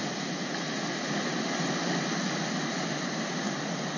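Sea surf breaking and washing over a rocky shore: a steady rush of waves.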